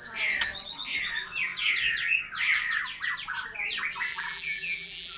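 White-rumped shamas singing: a quick run of falling whistled notes and chirps, with a harsh rasping call a little past two-thirds through.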